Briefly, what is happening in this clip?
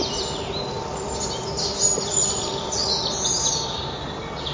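Several birds chirping and trilling in quick repeated notes over steady outdoor background noise.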